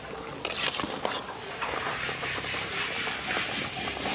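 Metal ladle stirring in a pot of boiling water, scraping and knocking lightly against the metal pot over the bubbling of the boil.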